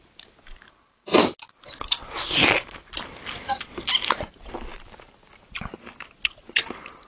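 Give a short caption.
A person chewing food close to the microphone, with irregular mouth clicks and crunches.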